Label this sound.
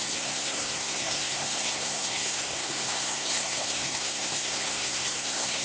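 rain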